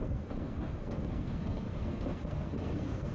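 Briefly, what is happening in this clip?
Wind buffeting the microphone in a steady low rumble, over waves breaking and foamy surf washing up a sandy beach.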